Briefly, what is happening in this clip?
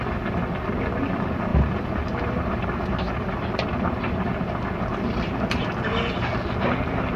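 Linked pork longganisa sausages simmering in a metal pot, a steady cooking sound, with scattered sharp clicks of kitchen scissors snipping the sausages apart and metal tapping the pot.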